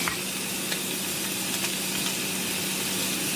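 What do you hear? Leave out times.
A few light knocks and taps of kitchen handling.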